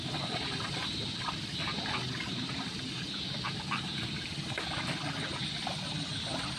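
Flooded rice-paddy ambience: water trickling and splashing in the wet mud, with scattered short animal calls and small clicks over a steady outdoor hiss.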